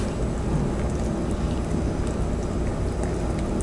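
Balloon whisk stirring flour into a wet bread batter in a glass bowl: a steady, soft stirring noise with faint scattered clicks.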